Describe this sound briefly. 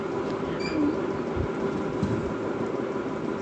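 Steady rushing hum of kitchen background noise, with a few faint ticks.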